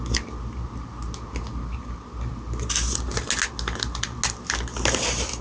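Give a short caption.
Plastic gummy-candy pouch crinkling and rustling as it is handled and its top pulled at, in scattered short bursts with a few small clicks.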